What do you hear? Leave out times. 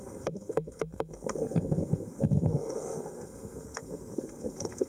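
Underwater sound heard through a submerged camera.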